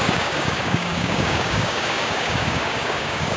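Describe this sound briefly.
Small waves breaking and washing up a pebble shore: a steady rush of surf.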